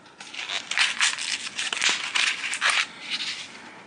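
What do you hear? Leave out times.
Plastic packaging crinkling and tearing as it is picked open by hand, in dense, irregular crackles close to the microphone.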